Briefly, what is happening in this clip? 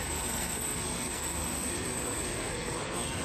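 Sydney Trains electric double-deck train approaching slowly into the station, a steady low rumble and hum.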